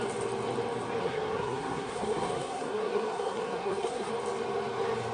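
A steady background hum, a few even tones over faint room noise, with no distinct sound events.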